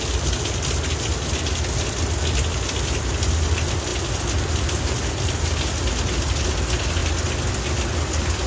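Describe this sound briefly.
Steady rain falling on the leaves of garden trees and shrubs: an even hiss made up of countless fine drop ticks, with a low steady rumble underneath.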